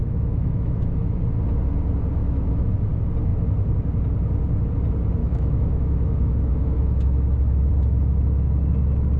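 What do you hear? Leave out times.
Semi truck driving at highway speed: a steady, deep engine drone with road noise, heard from inside the cab.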